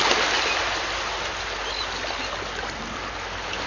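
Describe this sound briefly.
Shoreline ambience of wind and lapping water on calm bay water.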